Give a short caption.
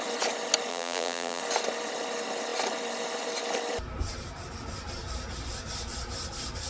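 Paste wax being rubbed by hand onto a plywood straight edge, a soft rubbing with a few light clicks from handling the wax tin.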